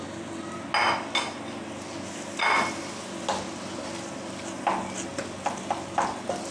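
Wooden spatula stirring boiled potatoes and mashed chickpeas into masala in a non-stick frying pan. It knocks against the pan twice, loudly and with a short ring, then makes a run of lighter taps and scrapes, over a faint steady hum.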